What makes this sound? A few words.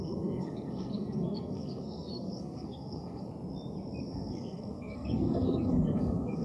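thunder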